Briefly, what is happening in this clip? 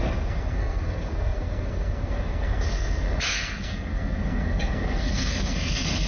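Twin ALCo WDM-3A diesel locomotives running under load as they haul a train away, a heavy steady engine rumble.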